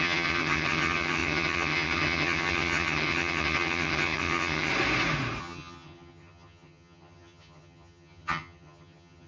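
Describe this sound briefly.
Electric grinder motor grinding guajillo chiles.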